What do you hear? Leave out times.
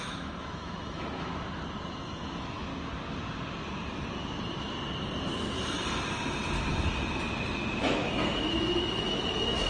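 New York City subway train approaching through the tunnel and pulling into the station.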